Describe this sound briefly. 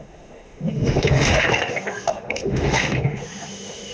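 A scuba diver breathing through a demand regulator underwater.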